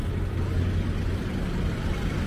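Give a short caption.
Steady low rumble of road traffic on a highway.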